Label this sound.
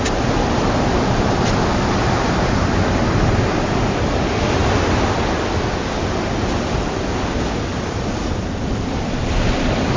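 ocean waves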